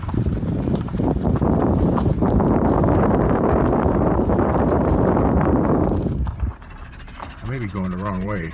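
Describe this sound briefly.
A truck rolling slowly over a gravel road, heard from inside the cab.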